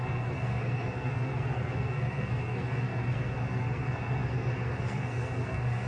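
Steady low mechanical hum with an even hiss, unchanging throughout: a machine or appliance running in the background.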